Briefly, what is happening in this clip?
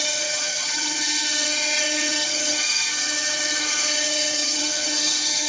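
Spindle of a Blue Elephant ELE1325ATC CNC router running with a steady whine as it cuts lock holes in a wooden door panel.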